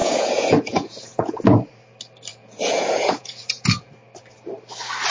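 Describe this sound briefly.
Trading-card box and foil pack wrappers being handled and torn open: irregular bursts of crinkling and tearing, with a few sharp knocks of packs or the box on the table.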